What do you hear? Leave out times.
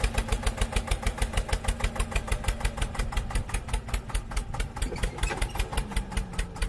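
Tractor engine running with a rapid, even chug.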